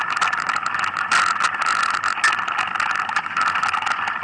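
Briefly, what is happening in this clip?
Mountain bike riding over a rough forest trail, heard through the mounted camera: a steady high whine runs throughout, never changing pitch, over constant rattling and clatter from the bike and camera bouncing on the ground.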